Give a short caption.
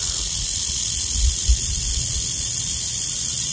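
Timber rattlesnake rattling: a steady, high buzz from its raised tail, the snake's defensive warning.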